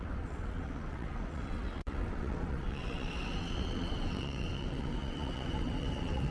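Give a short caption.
Seoul Subway Line 4 train pulling into the station behind platform screen doors: a steady rumble of wheels on rail.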